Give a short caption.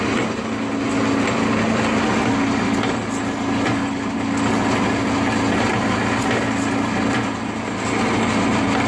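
Vertical bandsaw running steadily on a recycled 1-inch blade that has been welded back into a loop, cutting through an aluminium bar.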